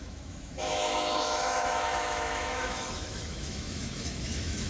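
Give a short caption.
Norfolk Southern diesel freight locomotives passing close with a deep engine rumble. The lead unit's multi-chime air horn sounds for a grade crossing.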